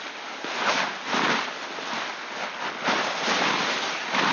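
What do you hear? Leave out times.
Nylon tent rainfly rustling and flapping in a series of swells as it is lifted and pulled over the tent's pole frame.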